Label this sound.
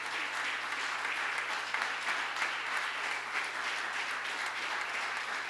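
applause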